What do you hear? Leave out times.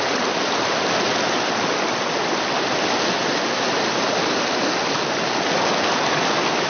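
Fast, shallow river run rushing over rocks in whitewater: a steady wash of running water.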